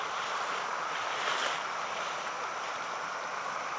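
Steady rush of creek water spilling over a low rocky ledge.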